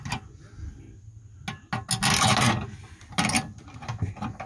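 Rubbing and scraping from hands working on the roof air conditioner's metal ceiling assembly and wiring, loudest in a burst about two seconds in and again more briefly a second later, with a few light clicks.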